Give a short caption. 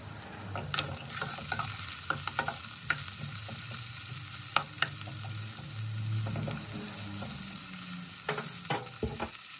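Curry frying in a pan, sizzling steadily while a utensil stirs and knocks against the pan.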